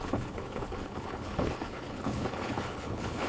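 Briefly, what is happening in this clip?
Black+Decker leaf-vacuum collection bag shaken out over a plastic yard-waste cart, mulched leaves and debris spilling into the cart with rustling.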